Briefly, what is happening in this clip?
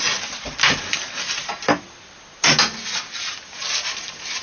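Seat belt being handled and laid out: the webbing rustles and its metal hardware clinks and knocks several times.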